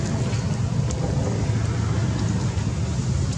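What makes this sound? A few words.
background noise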